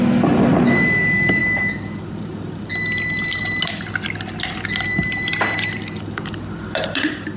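Strawberry lemonade poured from a metal cocktail shaker over ice into a glass mason jar, with clinks of ice and glass. A sharp knock near the end.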